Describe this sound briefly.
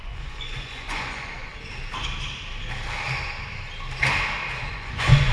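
Squash rally.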